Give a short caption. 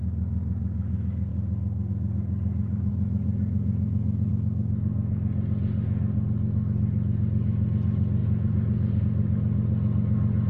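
GE ES44DC diesel-electric locomotive running as it approaches with a coil-car freight train: a steady low engine rumble that grows slowly louder.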